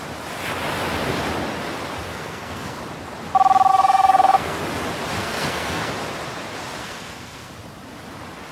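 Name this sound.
surf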